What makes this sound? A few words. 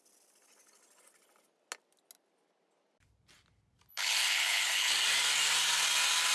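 angle grinder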